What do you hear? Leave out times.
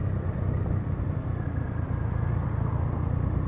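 Triumph Rocket 3 Classic's three-cylinder engine running steadily at low riding speed, heard from on the bike, with wind and road noise.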